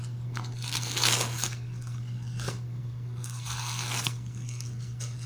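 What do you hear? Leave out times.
Tissue paper rustling and crinkling as wrapped items are lifted out of a cardboard gift box, with small taps and scrapes of the box.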